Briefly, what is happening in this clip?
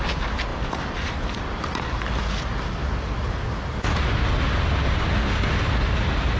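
Tennis ball struck by rackets in a rally.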